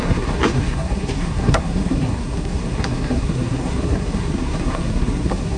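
Aluminium fishing boat moving at trolling speed: a steady low rumble of motor and water along the hull, with a few light knocks and clicks.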